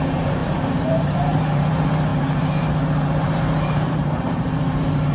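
Large hydraulic excavator's diesel engine running steadily under load while it digs, a constant low hum.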